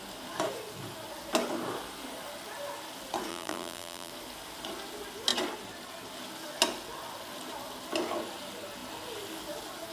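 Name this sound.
stirring spoon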